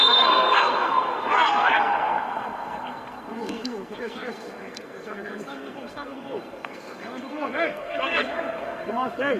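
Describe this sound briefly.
Players and coaches shouting to each other across a football pitch in an empty stadium, with thuds of the ball being kicked.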